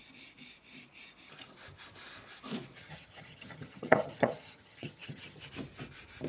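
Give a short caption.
A cloth rubbing and wiping over the wooden body of an old hand plane, with a few sharp wooden knocks as the plane is handled.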